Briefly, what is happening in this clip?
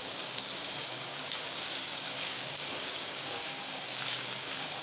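Cauliflower 65 pieces sizzling steadily in shallow hot oil in a kadai, with curry leaves and green chillies frying alongside, and a few light ticks of a slotted spatula against the pan.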